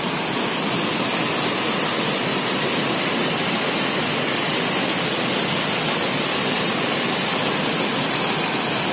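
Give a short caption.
Monsoon-swollen stream rushing and cascading over rock steps below a waterfall.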